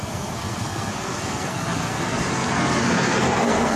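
A motor vehicle's engine hums steadily, growing louder to a peak about three and a half seconds in, then easing slightly, as if passing close by.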